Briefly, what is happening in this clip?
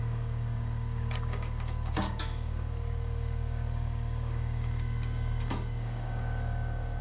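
Diesel engine idling steadily.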